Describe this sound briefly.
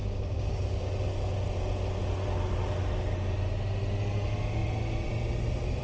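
Kawasaki Ninja 636 (ZX-6R) inline-four engine idling.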